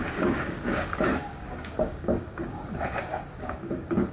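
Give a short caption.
Irregular soft knocks and scrapes of a utensil in a frying pan as a ketchup-coated filling is stirred and mixed.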